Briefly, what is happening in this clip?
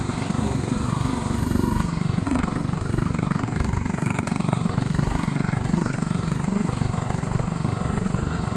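Briggs & Stratton 17.5 HP OHV single-cylinder engine of a Craftsman LT1000 riding mower running steadily at an even speed.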